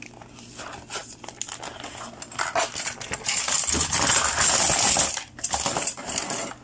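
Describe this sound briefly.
Hands opening toy packaging: cardboard doll boxes and plastic film crinkling and tearing, with scattered clicks and taps of plastic parts.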